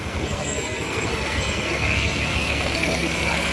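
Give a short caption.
Steady city street traffic noise.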